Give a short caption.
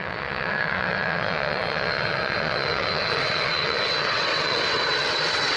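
Jet engines of a twin-engine widebody airliner running in a steady roar as it rolls down the runway after landing.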